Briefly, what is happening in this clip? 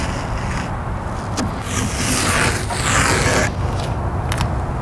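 Blue painter's masking tape being peeled off a car's freshly applied roll-on bedliner coating while it is still tacky, a crackling, scraping tear.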